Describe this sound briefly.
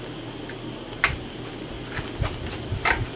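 A few light, sharp clicks and taps from hands working a CPU cooler's mounting bracket onto a motherboard.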